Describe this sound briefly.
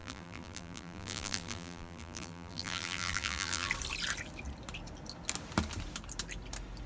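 A thin stream of water poured into a resin reptile water bowl, with trickling, splashes and drips, and scattered sharp knocks from handling the bowl and container.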